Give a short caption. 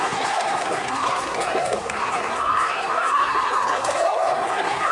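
Crowd of spectators shouting and calling out to the runners in a relay race, many voices overlapping.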